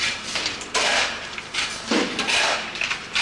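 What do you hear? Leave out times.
Construction hammering.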